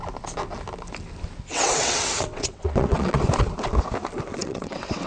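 A short rush of air about two seconds in as a small round latex balloon is worked on a hand balloon pump, then the squeak and rub of latex as the balloon is tied off.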